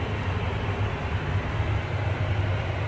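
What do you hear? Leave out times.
Steady airliner cabin noise heard inside an aircraft lavatory: a low hum with an even rushing sound above it, unbroken throughout.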